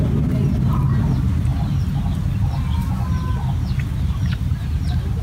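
Chickens clucking faintly now and then over a steady low rumble, with a few faint high chirps.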